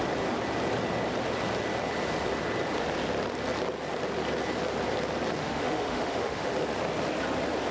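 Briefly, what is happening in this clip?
Heavy machinery running steadily: an even, loud engine-like noise that does not change.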